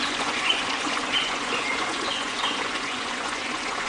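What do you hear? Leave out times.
Water trickling steadily from a small decorative tabletop fountain into its clay pot, with short high chirps repeating over it.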